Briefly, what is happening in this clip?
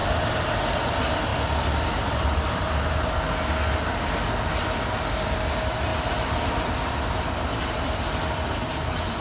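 Freightliner Class 66 diesel-electric locomotive passing slowly, its two-stroke diesel engine giving a low rumble under a high whistling tone that slowly rises. A train of box wagons follows it.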